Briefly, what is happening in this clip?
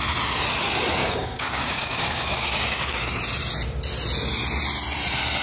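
Rust-Oleum Turbo aerosol spray-paint can spraying in long hissing passes.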